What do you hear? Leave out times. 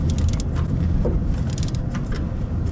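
Scattered sharp metallic clinks and taps of hand tools and parts during exhaust manifold work, over a steady low hum.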